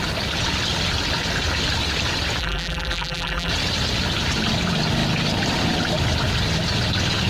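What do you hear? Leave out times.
Water trickling and splashing steadily as it runs over the rocks of a small backyard pond waterfall into the pond.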